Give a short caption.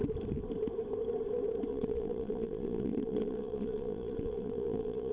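Underwater recording: a steady low drone over muffled water noise.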